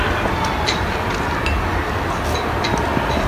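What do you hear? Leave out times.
A baseball bat striking pitched balls in batting practice.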